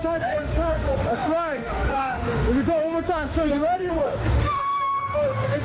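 Men shouting and whooping over a loud low rumble. Near the end a steady high-pitched squeal comes in for about a second.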